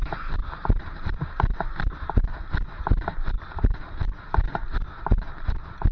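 A runner's footfalls, heard through a chest-mounted camera as steady, rhythmic thumps about three a second.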